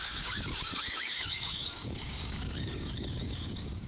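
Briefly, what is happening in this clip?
Vaterra Glamis Uno radio-controlled electric buggy driving around a dirt track, its motor whining and its tyres scrabbling over dirt and grass in bursts, over a steady low rumble.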